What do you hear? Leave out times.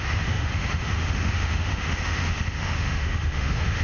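Jump aircraft's engine and wind rushing past its open door at altitude, loud and steady.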